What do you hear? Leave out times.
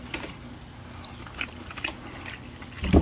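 Cooked crawfish shells being cracked and peeled by hand, mixed with close-up chewing: scattered sharp snaps and crunches.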